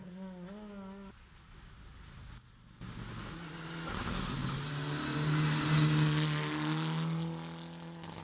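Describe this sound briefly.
Hillclimb competition cars, among them a Mitsubishi Lancer Evolution, passing flat out one after another: engines revving high and dropping back at each gear change.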